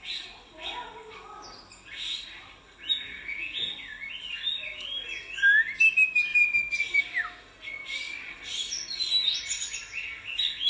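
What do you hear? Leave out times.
Many small birds chirping at once, a dense, unbroken chorus of short high chirps with a few longer whistled notes.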